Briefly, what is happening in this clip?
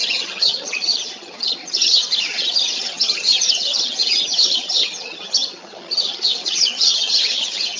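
Birds chirping in a dense, rapid, continuous chatter of high notes.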